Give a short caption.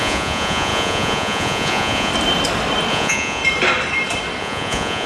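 Busy city street traffic: cars passing by, with a steady high-pitched tone running underneath.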